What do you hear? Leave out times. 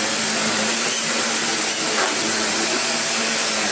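Shark Navigator Lift-Away NV680 upright vacuum cleaner running steadily on its test run after repair.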